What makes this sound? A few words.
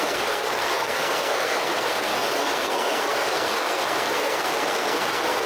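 stream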